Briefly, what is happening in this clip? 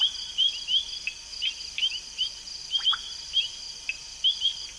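Night chorus of insects trilling steadily and high, with frogs giving many short, sharp, downward-sweeping calls.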